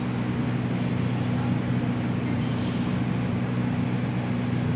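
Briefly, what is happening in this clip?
A steady low mechanical hum with a few fixed tones, unchanging throughout, over a background hiss.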